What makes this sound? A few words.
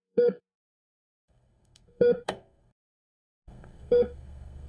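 patient monitor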